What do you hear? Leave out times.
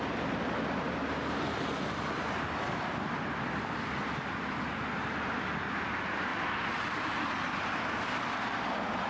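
Road traffic noise: a steady rush of passing vehicles that swells and fades several times.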